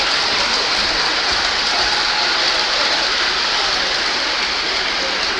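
Gauge 1 model trains rolling along metal track, making a steady, even hiss without distinct clicks.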